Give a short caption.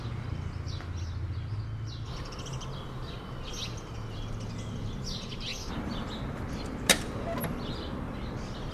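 Outdoor background with birds chirping.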